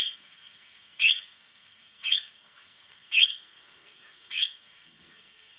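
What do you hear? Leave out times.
Budgerigar calling.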